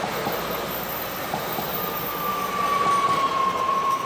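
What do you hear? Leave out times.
Double-deck TER regional passenger train passing close by at speed, its wheels and rails rushing louder as it goes past. A whine falls slowly in pitch through the pass.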